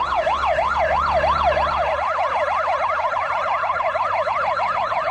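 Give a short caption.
Ambulance siren in a fast yelp.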